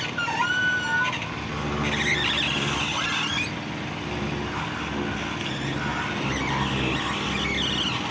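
A small engine hums steadily throughout, under scattered high squeaks and creaks from the wooden frame and net roller of a lift-net fishing platform as the net is worked.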